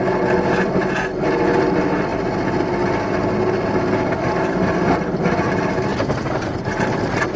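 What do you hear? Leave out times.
Mitsubishi Lancer Evolution VI rally car heard from inside the cabin, its engine running hard at speed with drivetrain and gravel road noise.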